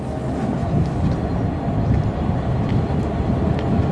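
Approaching freight train, a low rumble that grows steadily louder as it nears.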